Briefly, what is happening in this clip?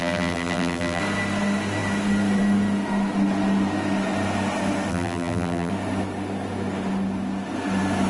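Irish Rail 22000 class diesel multiple unit pulling away from a station platform, its diesel engines running under power with a steady low hum.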